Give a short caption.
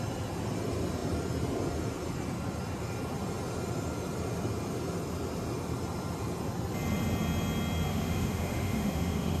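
Jet aircraft in flight, heard from the chase plane: steady engine noise and rushing air. The sound changes abruptly at cuts.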